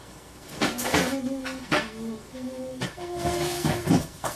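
Several sharp knocks and clatter, the loudest about four seconds in, with a simple tune of short held notes that step up and down in pitch.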